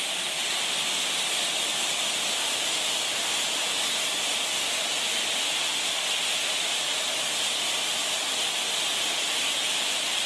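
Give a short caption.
Steady, even hiss-like din of an automatic bottling machine running, with no separate clinks or rhythm.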